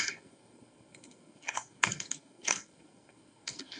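A few faint, scattered clicks of a computer keyboard and mouse.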